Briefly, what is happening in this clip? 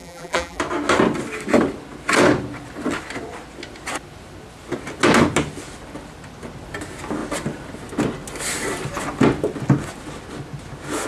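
Scattered clicks and knocks as a computer case's acrylic-windowed panel is handled and fitted onto the case.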